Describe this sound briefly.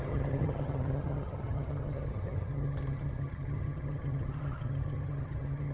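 Motorcycle engine running as it rides through slow traffic, its revs rising and falling with the throttle and gear changes.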